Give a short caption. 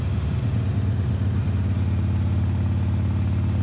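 A 2020 Harley-Davidson Forty-Eight's air-cooled 1200 cc V-twin running steadily under way through Khrome Werks slip-on mufflers, heard from the rider's seat.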